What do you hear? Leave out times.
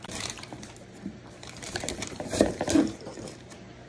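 A French bulldog biting and chewing pieces of apple, a string of sharp crunches and smaller chewing clicks.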